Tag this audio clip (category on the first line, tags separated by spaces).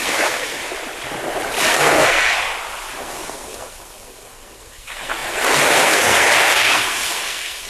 Soundscapes > Nature
beach seaside waves